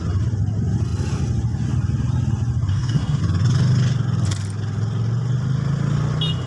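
Motorcycle tricycle's engine running while riding along a street, with road noise. The engine note rises slightly about two and a half to three and a half seconds in as it speeds up, then holds steady. Two short high squeaks come near the end.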